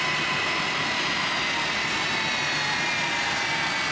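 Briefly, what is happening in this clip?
Pratt & Whitney F117 turbofans of a Boeing C-17 Globemaster III taxiing close by: a loud jet whine over a rushing rumble.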